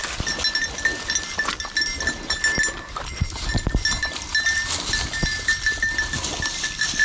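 Beagles drinking and wading at a shallow creek. A faint high tinkling repeats irregularly throughout, and a few low thumps come about three and a half seconds in.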